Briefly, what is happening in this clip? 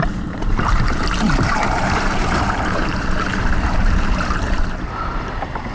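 Water splashing and sloshing against the side of a jet ski as a floating live-bait bucket is hauled up out of the water on its rope, with a few light knocks of handling.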